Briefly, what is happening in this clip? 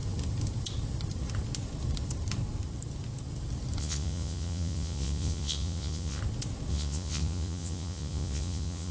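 Wood fire burning in a fireplace: a steady low rumble with frequent sharp crackles and spitting pops.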